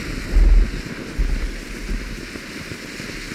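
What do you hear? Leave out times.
Fountain firework spraying sparks: a steady, rain-like hiss.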